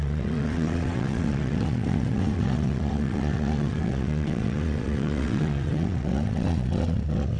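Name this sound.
ATV engine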